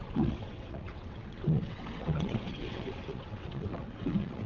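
Waves slapping against a small boat's hull: several dull thuds a second or more apart, the loudest near the middle, over a steady rush of wind and sea.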